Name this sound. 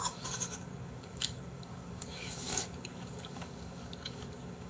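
spoon and bowl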